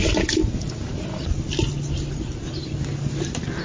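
Garlic cloves and onion pieces dropping from a plastic bowl into a clay pot of hot water: a few small splashes and light taps in the first half-second, then only faint background.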